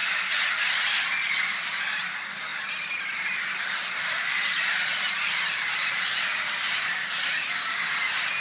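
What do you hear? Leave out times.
A large flock of small birds calling all at once, a dense, steady chatter of many overlapping short calls with no break.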